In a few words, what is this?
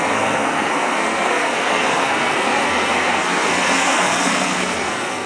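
ocean surf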